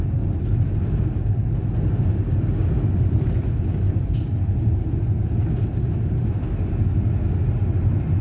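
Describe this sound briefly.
City bus running along the road, heard from on board: a steady low engine and road rumble with a few faint rattles.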